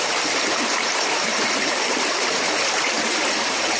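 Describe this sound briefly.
Rocky stream flowing over stones, a steady, even wash of running water.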